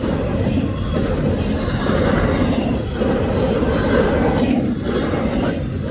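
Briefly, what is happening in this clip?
Empty double-stack intermodal well cars of a freight train rolling past at speed: a steady loud rumble of steel wheels on rail, broken by repeated clacks as the wheels go by.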